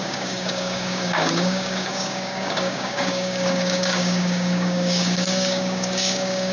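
Engine of a small tracked Prosilva forwarder running steadily while its hydraulic crane swings a log. A sharp knock about one and a half seconds in, with the engine note dipping briefly, and a few lighter knocks and rattles later.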